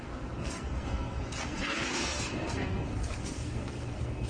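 Light knocks and clicks of a precast concrete panel being handled and positioned, with one brief louder scrape about two seconds in, over a steady low hum.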